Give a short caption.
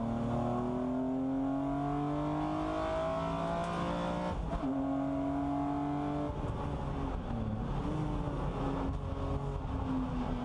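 BMW E36 M3's straight-six race engine heard from inside the cockpit, pulling hard through the gears: the pitch climbs and drops back at each gear change.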